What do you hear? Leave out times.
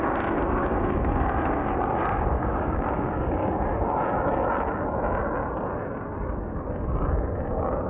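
A-10 Warthog jet noise: a steady loud roar over a deep rumble.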